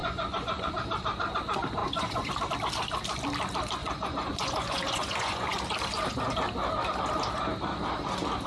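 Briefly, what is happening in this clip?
Water sloshing and splashing in an aluminium basin as cabbage, carrot and green onions are rubbed clean by hand.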